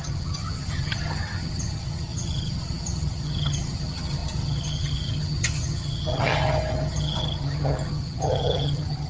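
Outdoor insect sounds: a steady high-pitched drone with a short chirp repeating roughly once a second, over a constant low rumble.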